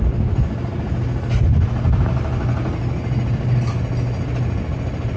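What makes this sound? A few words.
machinery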